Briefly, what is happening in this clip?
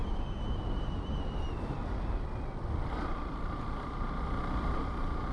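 Motorcycle riding along at speed, its engine running under a steady rumble of wind and road noise on the open microphone.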